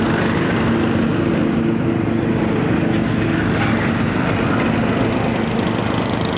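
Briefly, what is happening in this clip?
Diesel locomotive engine running steadily, a constant engine drone with no change in pitch.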